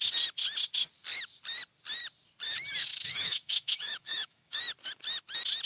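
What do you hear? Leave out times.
Bird-lure recording of small birds calling in a dense, busy mix of fast high chirps and trills. It layers a sirtu's rattling 'ngekrek' call, an olive-backed sunbird's noisy chattering and a black-naped monarch's 'kejepit' call, the alarm of a bird caught or pinched, which is meant to draw wary small birds down.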